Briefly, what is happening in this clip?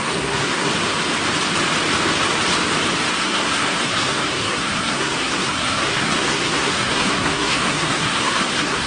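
Steady rain from a summer storm: an even, unbroken hiss of falling rain that stays at the same strength throughout.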